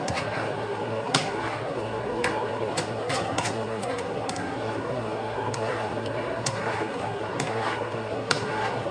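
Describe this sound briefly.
Mung beans and sautéed garlic, onion and tomato being stirred in a hot pan.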